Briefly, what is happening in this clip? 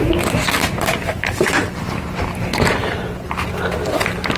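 Pages of a paper journal being turned and handled: soft rustling and crinkling, with scattered light clicks.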